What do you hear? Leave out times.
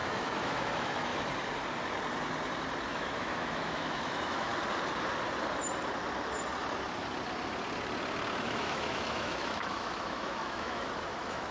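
Road traffic: a steady wash of passing vehicles' engine and tyre noise.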